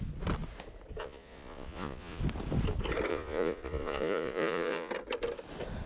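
Boots crunching on snow-covered lake ice, with knocks and rustles of clothing as someone walks up to an ice-fishing hole and crouches over it. A steady drone joins in for a couple of seconds about halfway through.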